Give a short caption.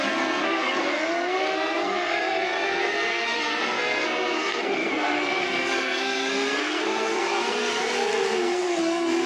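Several 600cc micro sprint cars racing together, their motorcycle-type engines revving high and rising and falling in pitch as they run through the turns and down the straights, the engines overlapping throughout.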